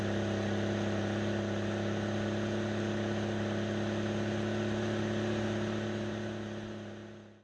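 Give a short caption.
Case IH MX 150 tractor's six-cylinder diesel engine running steadily while pulling a disc harrow.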